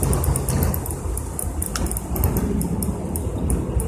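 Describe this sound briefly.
Fishing reel clicking in quick runs of fine ratchet-like ticks while the line is snagged on rocks, over a low steady rumble.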